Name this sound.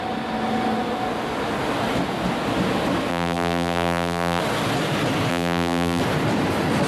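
freight train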